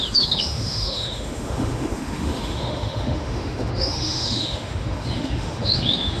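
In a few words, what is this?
bird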